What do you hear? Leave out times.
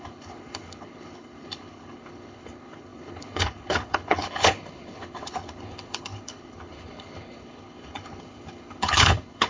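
Plastic clicks and knocks as the housing of a Unitra ZRK MK 121 cassette recorder is prised open and handled. They come a few at a time with quiet gaps between.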